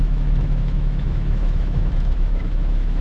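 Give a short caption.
Cab interior of a 2010 Toyota Hilux pickup on the move in heavy rain: a steady engine drone with tyre hiss on the wet road and rain on the body and windscreen.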